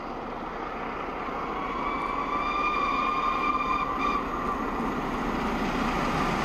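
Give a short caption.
The three-cylinder steam locomotive 60163 Tornado, an LNER Peppercorn A1 Pacific, is working hard uphill.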